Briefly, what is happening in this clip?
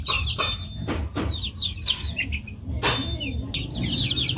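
A flock of young chickens peeping, many short, high, falling chirps overlapping without a break.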